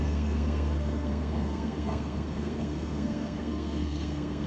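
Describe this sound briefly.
LHB passenger coaches of an Indian Railways express rolling past, wheels running over the rails in a continuous loud rolling noise.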